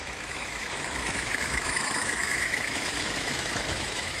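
Garden-scale live-steam locomotive and its coach running past close by on brass track, a steady rolling hiss and rumble that swells as it approaches and is loudest about two seconds in.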